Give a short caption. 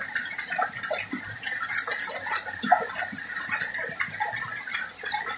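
Shallow water in a flooded field splashing and dripping: a dense run of small clicks and splashes over a steady outdoor hiss, with one sharper click late on.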